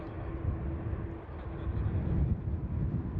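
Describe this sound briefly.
Boeing 787-9 Dreamliner's Rolls-Royce Trent 1000 turbofans running at low taxi thrust as the airliner rolls onto the runway: a steady engine hum over a heavy low rumble.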